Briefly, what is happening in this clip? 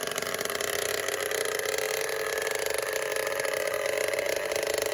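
Small chainsaw-type two-stroke engine of an RC pulling truck running at a steady high speed.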